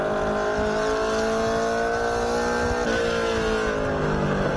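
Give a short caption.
Ministock race car engine at racing speed, heard from inside the cockpit.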